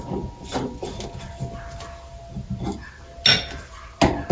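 Adjustable spanner clicking and clinking against a tap spindle as it is fitted on to tighten it lightly onto the seat, with a sharper metal clink about three and a half seconds in and two more near the end.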